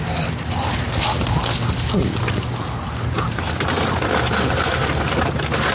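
A flock of Muscovy ducks feeding on food scattered over asphalt: scattered soft clicks and pattering from bills and feet on the pavement.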